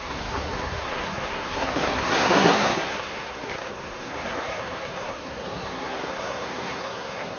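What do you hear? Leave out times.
Small waves breaking and washing up a sandy beach, the surf rising and falling, with wind on the microphone.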